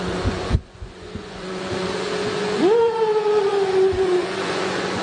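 Car engine in an echoing underground car park: a loud thump about half a second in, then the engine revs up quickly and its pitch sinks slowly back down over a couple of seconds.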